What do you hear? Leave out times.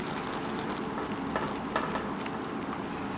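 Thick chili-and-spice paste sizzling quietly in a wok as chicken pieces are lifted out with tongs.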